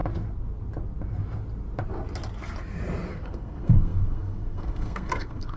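Handling noise from a steel computer tower case being tilted and moved by hand: scattered light clicks and rattles, then a heavy thump about four seconds in as the case is set back down on the table.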